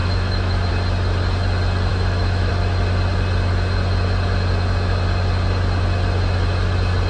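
Steady low drone of a railway diesel engine idling, even in level throughout, with a faint high whine over it.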